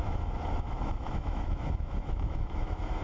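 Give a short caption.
Motorcycle engine running steadily at cruising speed, with wind rushing past the bike.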